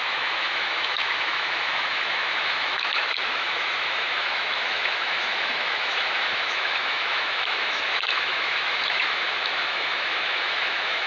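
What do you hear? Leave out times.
River water running steadily, with a few faint clicks.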